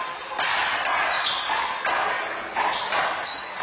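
Handball rally: the rubber handball smacked by hand and striking the front wall and floor, a string of sharp slaps, each ringing on in the court.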